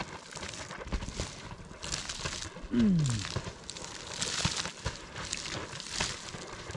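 Hot sulphur spring bubbling noisily, gas bubbles breaking through the water in an irregular crackle and gurgle. A brief low note falls in pitch a little under three seconds in.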